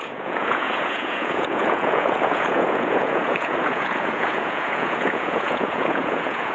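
Sea water washing and sloshing against shore rocks: a steady rushing noise.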